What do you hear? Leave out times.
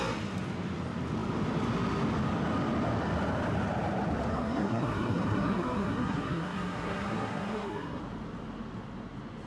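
A tram approaching and running past on street track.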